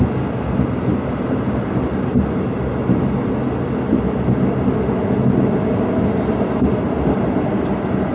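Fireworks going off at a distance: a continuous low rumble of bursts and crackle, with sharper bangs about two seconds in and again about six and a half seconds in.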